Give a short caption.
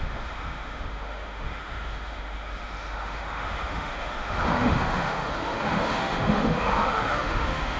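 LMS Princess Coronation Class steam locomotive 46233 approaching and running through the station, its sound building steadily as it nears.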